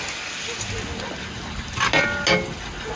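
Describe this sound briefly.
Hot oil sizzling steadily in a large metal pan as chunks of beef liver fry and are scooped out with a metal skimmer.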